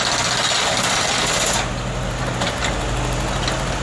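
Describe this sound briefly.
Hydraulic breaker on a Komatsu PC78US mini excavator hammering rapidly, breaking up asphalt road surface, in several bursts with short pauses between them. The excavator's engine runs steadily underneath.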